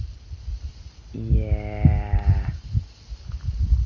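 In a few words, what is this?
cow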